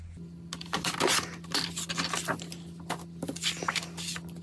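Sheets of patterned paper being handled and slid across a paper trimmer: a run of paper rustles and soft taps, loudest about one to two seconds in.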